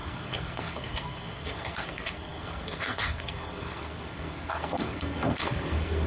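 Pages of a large paperback book being turned by hand: faint, scattered paper flicks and rustles, a few sharper ones about two, three, five and five and a half seconds in.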